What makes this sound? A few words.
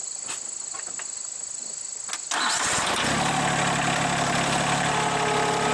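tractor engine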